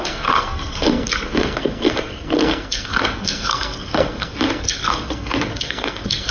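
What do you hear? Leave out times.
Biting and crunching into a hard, crystal-coated purple sweet.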